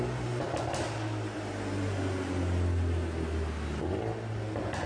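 Mercedes-AMG A35's turbocharged 2.0-litre four-cylinder running at fairly steady revs through a full Akrapovič exhaust with the particulate filter removed. A few short sharp cracks come about a second in and again near the end.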